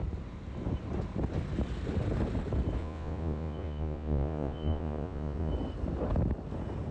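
Road traffic noise: a truck and a bus passing close, with wind rumbling on the microphone. A faint short high beep repeats about once a second.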